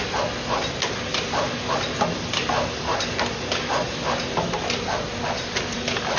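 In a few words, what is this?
taping machine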